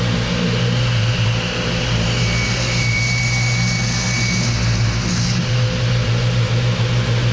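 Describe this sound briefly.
Table saw running with a steady motor hum.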